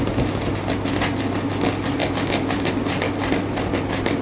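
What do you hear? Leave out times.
Fingers scratching and tapping on a split-bamboo mat: a rapid, irregular clatter of small clicks over a steady low hum.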